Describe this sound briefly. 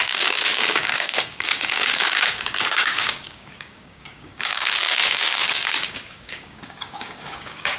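Blind-box packaging crinkling and crumpling as it is handled and opened by hand. A few short rustles come first.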